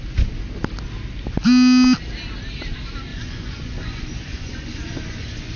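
A single short, loud car-horn honk about two seconds in, lasting about half a second, after a few sharp clicks.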